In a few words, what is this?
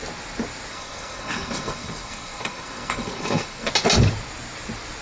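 rummaging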